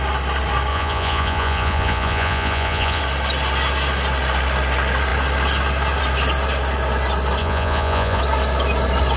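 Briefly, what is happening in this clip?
Mini crawler bulldozer at work: its engine running steadily with a loud squeal from the crawler tracks.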